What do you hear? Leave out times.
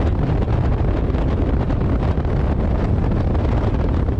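Engine and propeller of a 1929-design open-cockpit biplane running steadily with a low rumble, mixed with wind noise on the microphone as the plane moves across a grass field.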